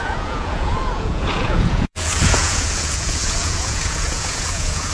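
Wind buffeting the camera microphone while skiing, with the hiss of skis sliding over snow. The sound cuts out for an instant about two seconds in, and the hiss is brighter afterwards.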